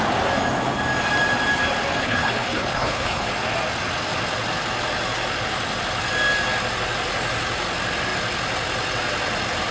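Fire engine's diesel engine running steadily as the truck pulls slowly out of the station bay, with a short high tone twice.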